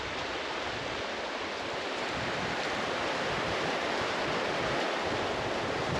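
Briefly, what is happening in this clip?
Steady wash of surf on the beach mixed with wind, heard as an even rushing noise with some wind on the microphone.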